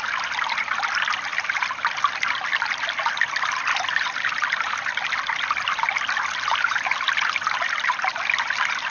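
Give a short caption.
Small stream running: a steady, light trickle of water with a bright, fine-grained splashing and hardly any deep rush.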